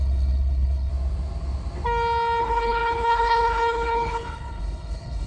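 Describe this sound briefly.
Rd2 electric locomotive hauling a freight train, with a steady low rumble as it runs.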